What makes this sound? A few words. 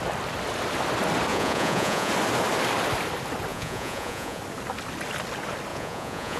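ocean waves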